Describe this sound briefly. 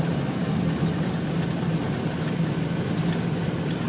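Car driving, heard from inside the cabin: a steady low engine drone mixed with tyre and road noise.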